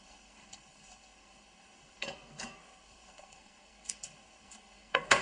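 Scissors cutting a strand of wool yarn: a few short clicks and snips, with the loudest double snip near the end.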